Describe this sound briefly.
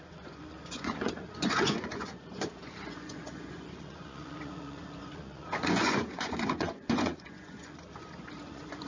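Hydraulic excavator's diesel engine running steadily under a rigid concrete pulverizer, with a hum that comes and goes. About nine loud crunching bursts spread through it as the jaws crack concrete blocks and broken pieces fall away.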